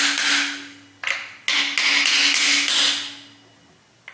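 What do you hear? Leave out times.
Hammer striking a socket used as a driver to seat a freeze plug into a Chrysler 440 big-block's cast-iron engine block.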